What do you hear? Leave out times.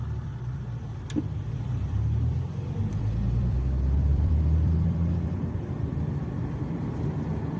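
Engine and road noise of a car heard from inside while it drives along.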